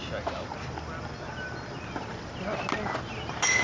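A pitched baseball arriving: two small clicks, then one loud, sharp impact with a brief metallic ring near the end. Faint spectator voices underneath.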